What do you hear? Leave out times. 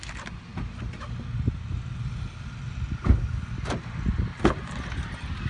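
Chevrolet SUV's door handle pulled and the door opened, several sharp clicks and knocks from the latch and door.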